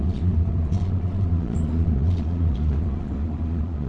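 Intercity bus's engine and cabin rumbling low and steady while it crawls in heavy traffic, with a few faint clicks.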